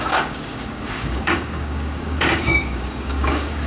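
A few light clinks and knocks of a glass cookie jar and cookies being handled, about four sharp ones spread over the few seconds, over a low steady hum.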